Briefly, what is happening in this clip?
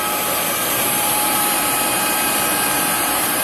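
Okamoto IGM-1E internal grinder switched on and running.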